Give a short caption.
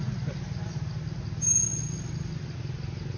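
Steady low hum of a distant engine.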